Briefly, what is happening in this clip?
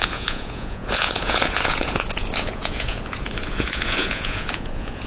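Protective plastic wrap being peeled off a new iPad Pro and crumpled in the hands.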